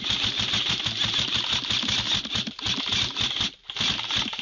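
Airsoft electric gun firing full-auto bursts: a fast, loud mechanical rattle of the gearbox cycling, many shots a second. It breaks off briefly about two and a half and three and a half seconds in.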